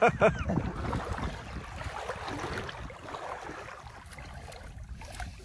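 A few short, loud syllables of a man's voice right at the start, then water sloshing and swirling around legs wading through a shallow river while a fishing net is hauled in by hand.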